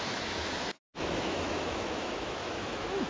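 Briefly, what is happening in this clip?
Steady rush of water pouring down a waterfall's cascade.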